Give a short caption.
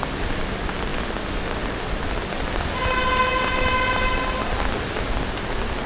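Steady rain hissing on wet city pavement.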